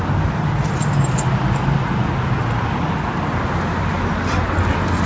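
Steady low rumble of vehicle engine and traffic noise, with a few faint light clinks about half a second in and near the end.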